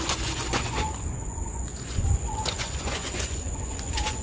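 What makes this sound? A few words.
leaves rustling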